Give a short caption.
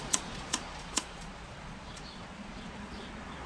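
Plastic trigger spray bottle being pumped to pressure-test a small copper boiler with water.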